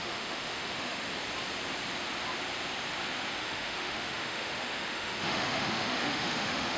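Large waterfall: a steady, heavy rushing of falling water and spray that steps louder about five and a half seconds in.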